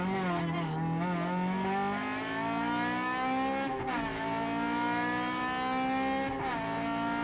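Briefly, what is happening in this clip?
Honda Civic VTi rally car's four-cylinder engine heard from inside the cabin, driven hard on a rally stage.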